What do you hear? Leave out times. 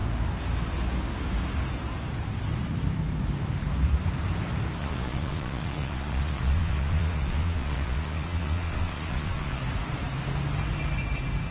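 Steady city traffic noise on a rain-soaked road: vehicle engines and tyres hissing on wet asphalt, mixed with the rain.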